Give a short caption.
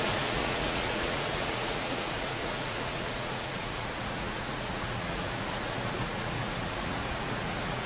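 Steady rush of whitewater tumbling down a rocky mountain cascade.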